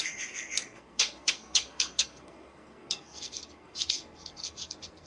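Hand work on the parts of a power amplifier being dismantled: high-pitched scraping and rubbing, a quick run of about five sharp clicks starting about a second in, then more scraping and clicks.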